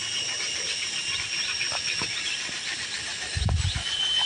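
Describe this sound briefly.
Insects making a steady high-pitched drone, with a few low thumps.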